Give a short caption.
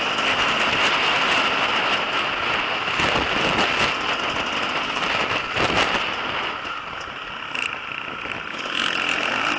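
A motocross bike engine heard from on board, revving up and down as the rider accelerates and backs off around the track.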